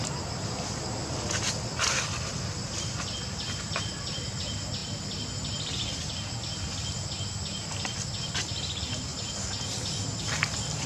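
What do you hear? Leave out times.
Insects chirring steadily in the background: a constant high buzz with a rapidly pulsing trill beneath it, over a steady low outdoor rumble. A few faint clicks and snaps sound now and then.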